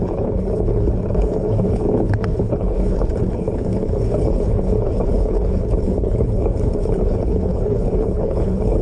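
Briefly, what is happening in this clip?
Cyclocross bike being raced off-road: a steady rush of wind on the microphone mixed with the bike's rolling noise, with no let-up.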